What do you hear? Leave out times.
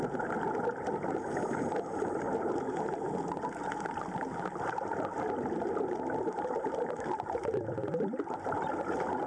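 Steady, dense bubbling and gurgling heard underwater: air bubbles streaming up from divers breathing through a surface-supplied air regulator.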